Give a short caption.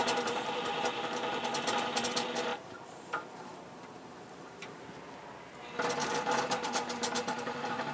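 Motor-driven bead roller running with a 3-inch steel exhaust tube turning between its dies: a steady mechanical whine with light metal rubbing.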